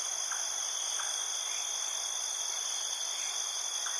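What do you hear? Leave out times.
Steady, high-pitched chorus of insects, several continuous shrill layers at once.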